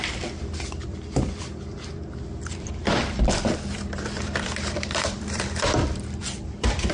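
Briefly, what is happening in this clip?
Plastic bags crinkling and rustling as things are handled, with irregular knocks and clunks of items being moved among a cardboard box of bottles and a refrigerator door bin.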